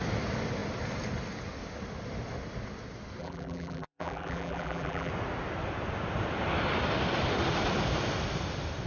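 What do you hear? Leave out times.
Ocean surf breaking and washing up the beach, with wind buffeting the microphone.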